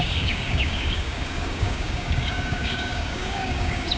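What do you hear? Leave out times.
Birds calling with many short, quick high chirps scattered throughout, over a low background rumble.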